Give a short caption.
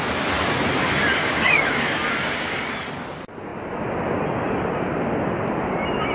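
Sea waves and wind, a steady rushing of surf.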